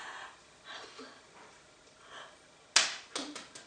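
Soft breaths and mouth noises, then a sharp slap about two and a half seconds in followed by a few lighter taps: a signer's hands striking together as she signs.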